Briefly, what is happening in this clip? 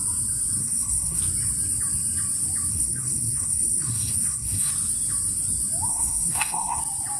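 Forest ambience of insects and birds.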